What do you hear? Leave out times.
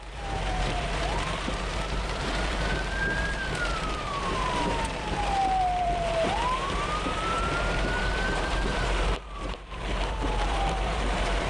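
An emergency-vehicle siren in a slow wail.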